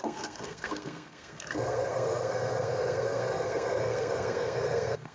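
A few knocks as split logs go into a steel firebox. Then a handheld electric blower runs steadily for about three and a half seconds, blowing air into the wood fire, and cuts off suddenly.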